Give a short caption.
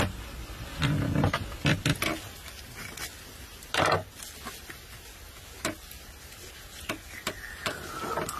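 Rubbing and scraping on a whole sturgeon as it is wiped down with a cloth and its bony scutes are scraped off with a knife, with several sharp knocks of the knife and fish on the table.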